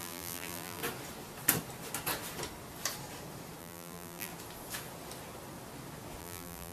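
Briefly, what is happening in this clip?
Scattered light clicks and taps of footsteps on concrete and a chainsaw being handled; the saw is not running.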